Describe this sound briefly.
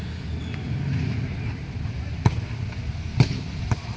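Football kicked on an artificial-turf pitch.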